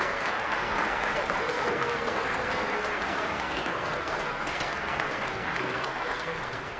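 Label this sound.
applause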